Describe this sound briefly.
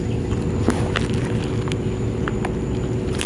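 Steady low outdoor background noise with a faint hum, broken by a few sharp clicks.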